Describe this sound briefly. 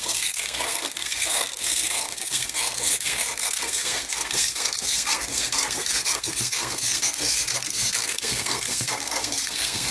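Scissors cutting through a large sheet of pattern paper along a pencilled outline, the paper crackling and rustling continuously as the blades close and the sheet is moved.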